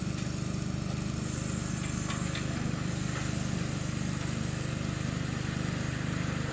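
Diesel engine of a CAT 320D L long-arm hydraulic excavator running steadily, with a few faint clinks and a brief swell in loudness near the end.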